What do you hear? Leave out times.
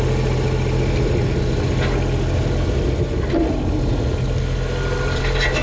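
Kubota BX25 compact tractor's three-cylinder diesel engine running steadily while the front loader pushes a pile of brush and dirt, the engine note shifting a little as the load changes.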